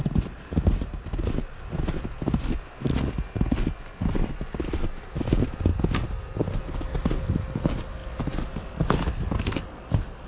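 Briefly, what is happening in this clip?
Footsteps tramping through fresh snow at a steady walking pace.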